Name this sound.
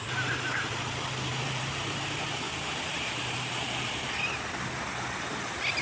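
waterfall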